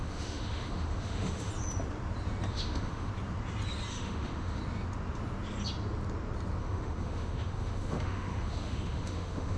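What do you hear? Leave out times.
Plastic zip ties being threaded through drilled holes in a plastic drum lid and pulled tight.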